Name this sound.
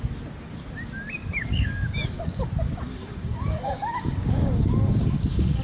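bird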